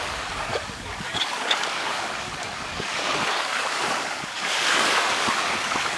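Sea surf washing with wind buffeting the microphone; the wash swells up about four and a half seconds in.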